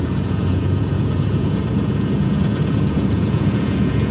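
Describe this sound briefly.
Combine harvester running steadily as it cuts wheat: a continuous low engine drone with the noise of its machinery.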